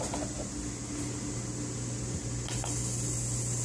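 Two quick clicks of the power button about three-quarters of the way in, then the Feel Life Mini-Air 360 portable mesh nebulizer runs with a faint steady high hiss and a low hum as it starts putting out mist.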